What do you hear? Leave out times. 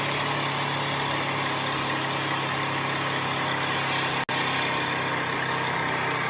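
Vehicle engine running at a steady, even hum.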